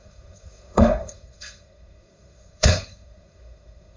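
Two darts striking a bristle dartboard, each a sharp thunk, about a second in and again nearly two seconds later.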